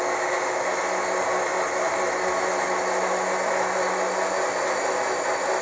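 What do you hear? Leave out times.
Inalsa mixer grinder blending kiwi and milk into a shake.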